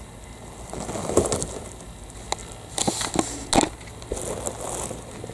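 Kittens scuffling and clambering in a woven rope cat bed: soft rustling and claw scratches on the rope, with one sharp knock about three and a half seconds in.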